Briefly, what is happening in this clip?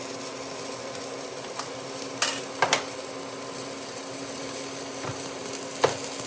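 Stick welding arc on a steel tube crackling and sizzling steadily, with a few sharp pops.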